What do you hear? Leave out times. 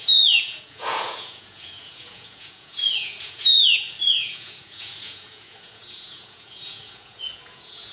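Javan grey-throated white-eye calling: short, clear notes that slide downward, given in twos and threes with gaps between.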